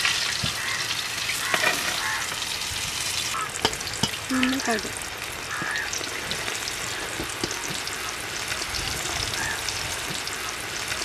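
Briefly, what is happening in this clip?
Flour-coated chicken drumsticks deep-frying in hot oil in an iron kadai: a steady sizzling hiss with scattered crackles.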